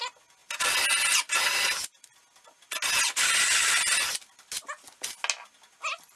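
Cordless drill boring into a cedar log in two bursts of about a second each, with quieter wavering squealing tones between the bursts and near the end.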